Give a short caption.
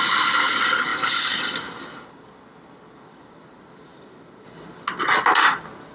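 Handling of a cordless phone on a wooden table.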